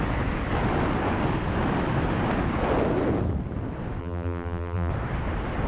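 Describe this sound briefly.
Wind rushing over a handheld camera's microphone during a tandem parachute canopy ride: a loud, steady roar that gusts up and down.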